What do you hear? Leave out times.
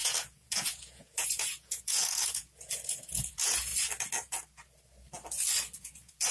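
Cloth rag being rubbed and worked through an air rifle's barrel: a run of irregular scraping, swishing strokes.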